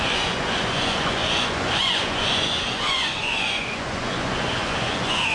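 Steady rushing of river water. Over it, short, high, wavering calls repeat about twice a second.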